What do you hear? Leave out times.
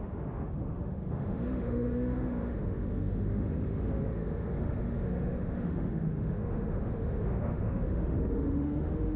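Single-cylinder KTM RC sport bike engine pulling under way.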